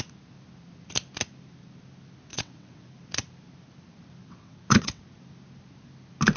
Sound effects > Other mechanisms, engines, machines
Garvey Stamper.1970s
Genuine Garvey ink price stamper from the 1970's. Used extensively in grocery stores until UPC scanning took over. First sounds are the stamper being compressed and released, then the iconic sound of a stamper on food cans. AT 2035 into an SD Mixpre6.
1960s, 1970s, garvey, grocery, ink, ink-price-stamper, price, stamper